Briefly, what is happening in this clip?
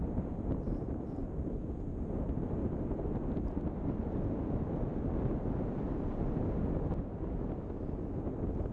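Wind rushing over an action camera's microphone in flight on a tandem paraglider: a loud, steady low rumble that swells and dips slightly.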